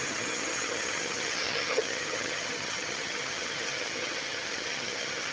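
Steady rush of water cascading over rocks in a stream and waterfall, with one short sharp sound about one and a half seconds in.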